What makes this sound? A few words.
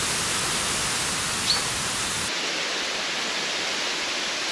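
ambient noise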